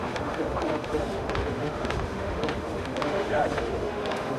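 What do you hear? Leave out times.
Indistinct chatter of many voices across an outdoor sports field.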